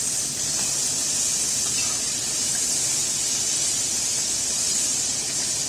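Potato fries deep-frying in hot oil in a cast-iron skillet: a steady, high sizzle.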